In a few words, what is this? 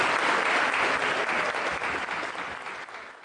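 applause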